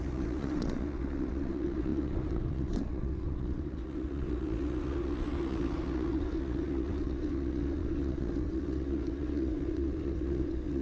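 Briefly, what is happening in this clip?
Sport motorcycle engine running at a steady cruising speed while riding, a constant hum over a heavy low rumble of wind and road.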